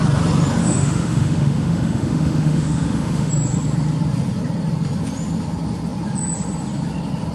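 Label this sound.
vehicle engine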